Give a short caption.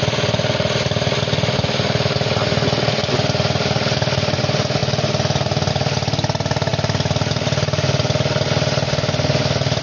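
Engine-driven portable rice thresher running steadily while bundles of rice stalks are fed into its drum.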